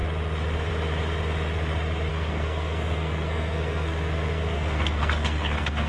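Kubota excavator's diesel engine running steadily at an even pitch, with a few sharp snaps or knocks about five seconds in.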